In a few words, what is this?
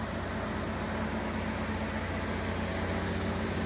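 diesel generator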